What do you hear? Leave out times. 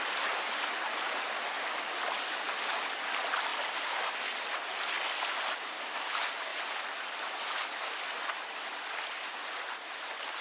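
Water lapping with rain falling: a steady wash of small splashes and drops that grows gradually quieter.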